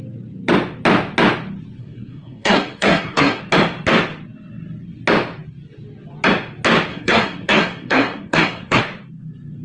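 Hammer driving nails into wooden wall framing: sharp blows in quick runs of three to seven, about two or three a second, with single blows between the runs.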